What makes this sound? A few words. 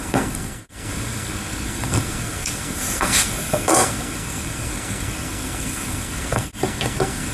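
metal parts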